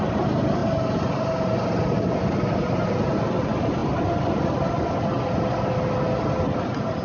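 Small go-kart petrol engine running steadily under throttle as the kart drives, with a steady engine hum over a rushing noise; the engine sound dips briefly near the end.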